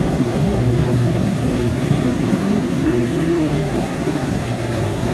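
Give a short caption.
A rotary carpet extraction machine working across carpet on its vacuum hose. It gives a steady whooshing suction noise over a low motor hum.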